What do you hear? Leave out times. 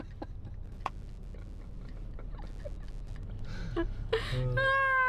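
Steady low hum of a tow vehicle driving, heard inside the cab, with a few faint clicks.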